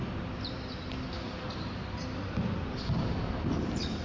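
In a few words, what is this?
basketball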